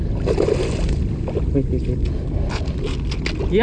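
Steady low rumble of wind on the microphone with water sloshing against a stone seawall, and a man's voice briefly near the end.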